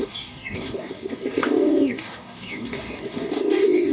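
Domestic pigeon cooing: a run of rolling, warbling coos, each about a second long with short breaks between them. This is a male cooing at a female in courtship, a sign that he is in breeding mode.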